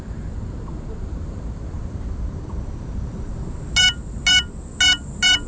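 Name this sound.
drone beeper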